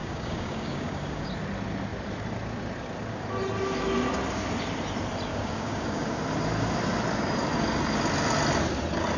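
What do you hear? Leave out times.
Diesel coach engines running as coaches pull away and drive past in slow town traffic, mixed with car engines and tyre noise.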